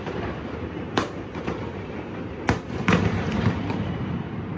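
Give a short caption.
Fireworks display: a dense, irregular run of sharp bangs and crackling pops, one after another over a continuous rumble.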